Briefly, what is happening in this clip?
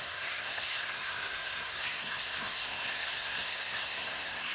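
A crane truck's engine running steadily, with a constant hiss over it.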